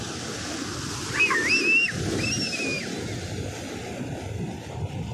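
Sea surf washing and breaking onto a sandy beach, a steady rushing noise. About a second in come two high, wavering cries one after the other, the loudest sounds here.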